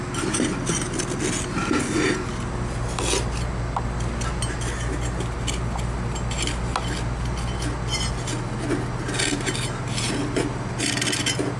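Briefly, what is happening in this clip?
Metal putty knife scraping glass drips off kiln firebrick in short, irregular strokes with small clicks.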